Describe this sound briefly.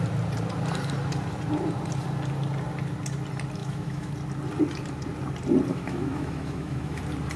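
Puppies lapping milk from a shallow plastic tray.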